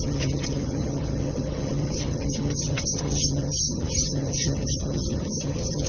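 Silicone pastry brush swishing oil over sheets of phyllo pastry: faint, quick brush strokes, a few half a second in short runs, over a steady low hum.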